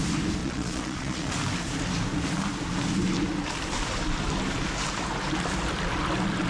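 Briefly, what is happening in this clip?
A small, shallow moorland stream trickling over stones.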